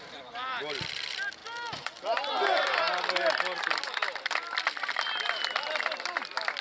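A group of men shouting "Goal!" and cheering, then clapping their hands in a quick, uneven run of claps mixed with more shouts.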